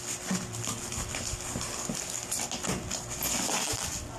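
Black plastic bubble wrap crinkling and rustling as hands pull and tear it open, with a louder burst of rustling about three and a half seconds in.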